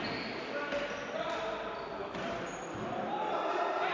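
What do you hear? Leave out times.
Indoor floorball play echoing in a large sports hall: the plastic ball and sticks clacking, footsteps and shoe squeaks on the wooden floor, and players calling out.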